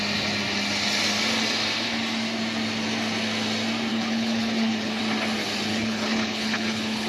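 Caterpillar 325 hydraulic excavator's diesel engine working under load with a steady hum, cutting off suddenly near the end.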